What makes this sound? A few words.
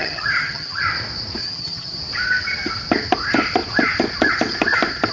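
cleaver chopping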